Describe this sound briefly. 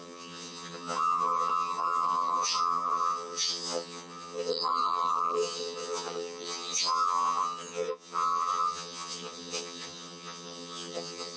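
Caged zebra doves (perkutut) cooing.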